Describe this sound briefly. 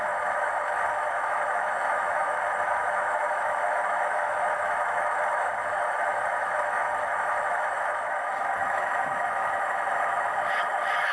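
Model locomotive's sound decoder playing a Class 37 diesel engine through its small onboard speaker, running steadily.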